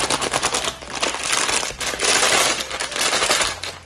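Plastic packet of dry pasta crinkling and crackling as it is gripped and handled, with brief lulls.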